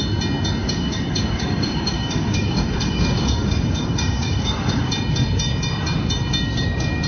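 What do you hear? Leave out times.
Double-stack intermodal freight train rolling through a grade crossing: a steady rumble of wheels on rail, with the crossing's warning bell ringing in fast, even strikes.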